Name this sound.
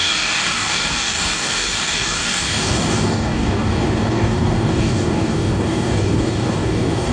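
steam locomotive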